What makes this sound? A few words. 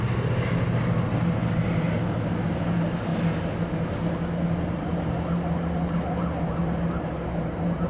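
engine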